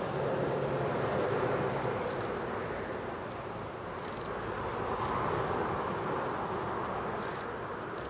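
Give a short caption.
A flock of long-tailed tits calling: short, very high, thin notes, single or in quick little series, scattered throughout.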